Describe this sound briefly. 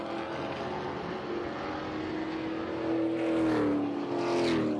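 Race truck engine running at speed on an oval track, its note sliding slowly down and back up.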